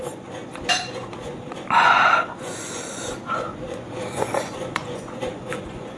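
Cup noodles being eaten: a utensil clicks and taps against the noodle cup several times, with one loud slurp of noodles about two seconds in.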